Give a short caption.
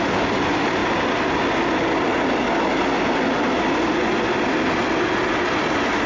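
HŽ class 2062 diesel locomotive passing.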